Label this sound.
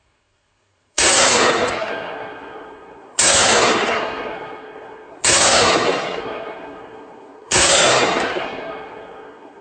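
rifle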